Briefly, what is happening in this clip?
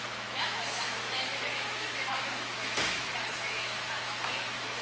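Indistinct talking voices over a steady low hum.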